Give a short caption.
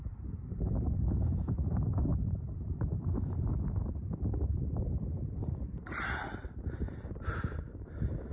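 Wind buffeting the microphone with a low rumble over a hiker's irregular footsteps crunching on snow and rock.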